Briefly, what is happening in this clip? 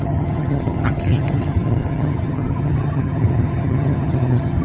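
HGMU-30 diesel locomotive working as it pulls a passenger train out of the station: a steady, loud low engine rumble.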